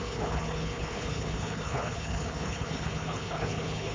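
Steady mechanical drone from an engine: a low hum with a fainter higher tone that sinks slightly in pitch, and a few faint clicks.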